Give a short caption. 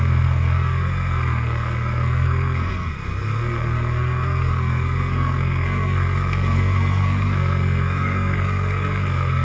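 ATV engine running steadily under throttle as the quad pushes through a flooded mud pond.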